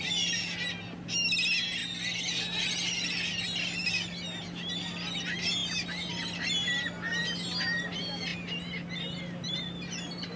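A flock of gulls squawking, with many short, overlapping calls that are busiest in the first half, over a steady low hum.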